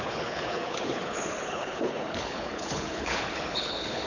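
Table tennis balls clicking off tables and bats at irregular intervals, over a steady hall din, with a few short high squeaks.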